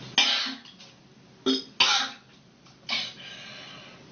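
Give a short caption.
A woman coughing and retching into a toilet bowl while being sick: a run of short, harsh coughs and gags with pauses between them.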